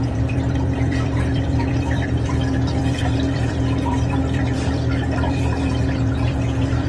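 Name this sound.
aquarium pump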